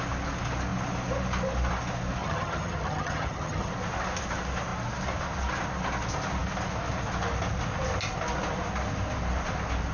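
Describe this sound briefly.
Steady low hum under a constant hiss, with a metal ladle scraping and clinking against a wok as fish is dished out.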